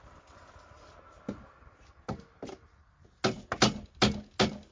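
Hammer blows on a wooden wall board: a few scattered knocks, then from about three and a half seconds in a steady run of blows, two to three a second, typical of nailing a plank to a frame.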